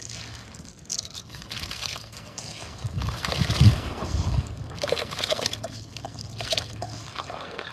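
Raw rice tipped by hand into a large metal pot of water, then stirred with a spoon: irregular bursts of sloshing and trickling water.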